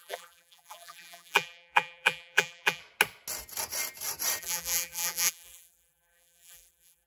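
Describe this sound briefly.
Wood being worked with hand tools: six sharp knocks in quick succession.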